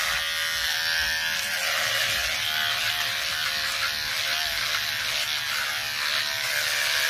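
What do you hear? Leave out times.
Handheld electric shaver buzzing steadily as it cuts hair, with a rasp that rises and falls as it moves over the scalp and beard.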